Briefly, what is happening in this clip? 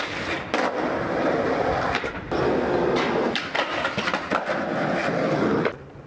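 Skateboard on pavement, over several short clips: wheels rolling, with many sharp clacks as the board is popped and lands.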